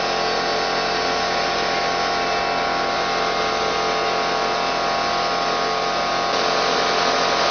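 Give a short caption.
Sandblasting cabinet's blast gun running steadily, compressed air and abrasive hissing against a rusty steel rod.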